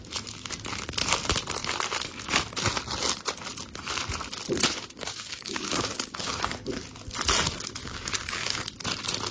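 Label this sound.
plastic wrapper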